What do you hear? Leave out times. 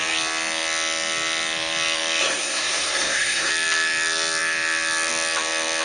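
Electric dog-grooming clippers running with a steady hum as they shave a matted coat off close to the skin.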